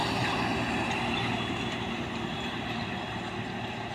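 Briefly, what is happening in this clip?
Belarus MTZ-3022 tractor's diesel engine working steadily as it pulls an AKSh-7.2 tillage unit through the soil.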